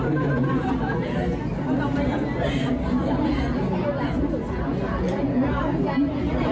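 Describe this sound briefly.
Chatter of many people talking at once.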